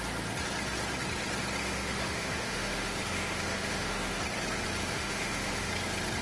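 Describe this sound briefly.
Old Massey Ferguson tractor's diesel engine idling steadily with its rocker cover off and the valve gear exposed, just after being reassembled.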